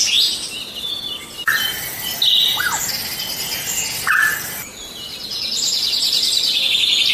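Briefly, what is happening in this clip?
Forest birdsong: several birds chirping and trilling high.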